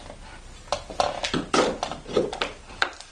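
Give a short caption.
Hand scraper scraping flaking old red paint from the wooden hull of a cedar plank canoe, in short irregular strokes, with a quicker run of small strokes in the latter part.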